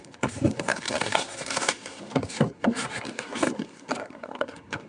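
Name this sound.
shrink wrap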